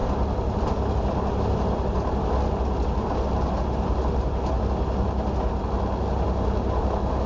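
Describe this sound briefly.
Heavy truck's diesel engine running steadily at highway cruising speed, a constant low drone mixed with tyre and wind noise.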